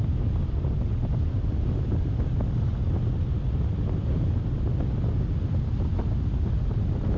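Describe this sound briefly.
Wind buffeting the microphone on a moving motorboat, a loud, steady low rumble.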